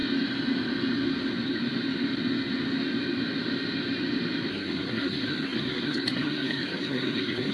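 Double-stack intermodal freight cars rolling past at speed, a steady rumble of steel wheels on rail, with a few sharp clicks about two-thirds of the way through.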